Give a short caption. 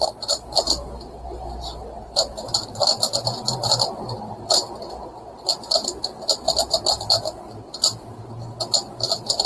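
Megaminx being turned fast in a speedsolve: its plastic faces click and clack in quick, uneven runs of turns.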